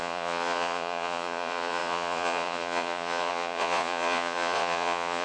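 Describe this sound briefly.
Passenger train's coaches passing close by at speed: a loud, steady noise of wheels running on the rails.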